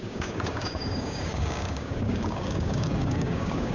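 Busy ambient noise: a steady low rumble with scattered sharp clicks and clinks, and a brief high whistle-like tone in the first second and a half.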